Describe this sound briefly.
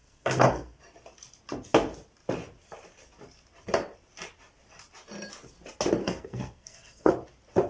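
Claw hammer striking the back of a hatchet wedged between a wooden pallet's board and its runner.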